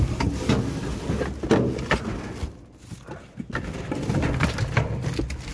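Rummaging through trash in a dumpster: plastic bags rustling and cardboard boxes being shifted, with scattered knocks and clatters over a low rumble.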